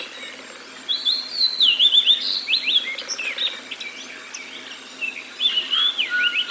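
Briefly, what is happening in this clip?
Songbirds singing in repeated fast, warbled phrases of rising and falling notes, several birds overlapping.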